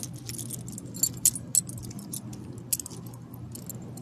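Metal dog collar tags and leash clip jingling in quick clusters of clinks as the dog moves and gets up, loudest about one and a half seconds in.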